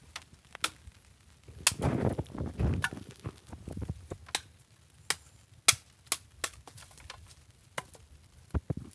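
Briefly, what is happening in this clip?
Wood fire of fresh sticks crackling.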